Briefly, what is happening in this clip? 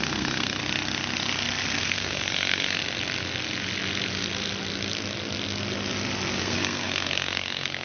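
Several Citroën 2CV racing cars' air-cooled flat-twin engines buzzing at once, revving up and down as they race.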